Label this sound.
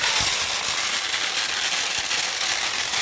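firecrackers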